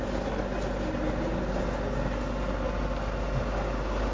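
Steady ventilation hum and rushing air from large overhead air ducts, with a constant mid-pitched tone and a low drone underneath.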